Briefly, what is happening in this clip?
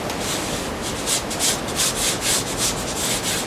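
Small watercolour brush stroking and dabbing on textured watercolour paper while painting in a shadow.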